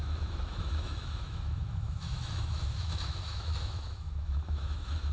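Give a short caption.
Wind rumbling on the microphone of a pole-held action camera as a snowboard slides down a groomed piste.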